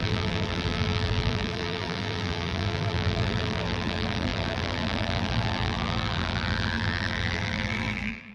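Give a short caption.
Live punk rock band playing a loud wall of distorted guitar noise over sustained low bass notes.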